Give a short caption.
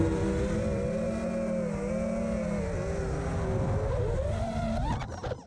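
FPV drone's brushless motors and propellers whining in flight, their pitch wavering with throttle. The pitch rises sharply.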